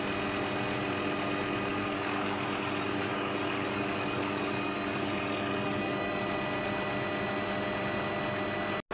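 Helicopter engine and rotor noise heard from inside the cabin: a steady rushing drone with constant whining tones, broken by a momentary dropout near the end.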